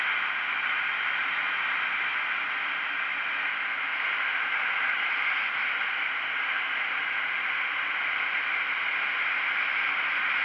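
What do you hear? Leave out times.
Steady rush of wind and road noise from a KTM Duke 125 motorcycle cruising at an even speed, with its single-cylinder engine running faintly underneath at steady revs.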